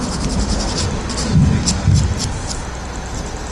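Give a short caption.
Nail file scraping across fingernail tips in faint, quick, irregular strokes over a steady low hum, smoothing edges just cut with clippers.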